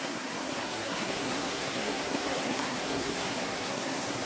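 Fast river water rushing over rocks close by: a steady, even rush of white water with no breaks.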